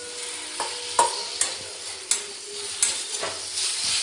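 Marinated chicken pieces going into hot oil with fried onions in a steel pan and starting to sizzle, the hiss swelling as they land. About six sharp metal clinks of the steel spatula and bowl against the pan as the pieces are stirred in.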